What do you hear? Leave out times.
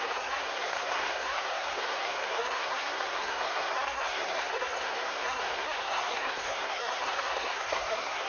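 Steady rushing of running water, like a flowing stream.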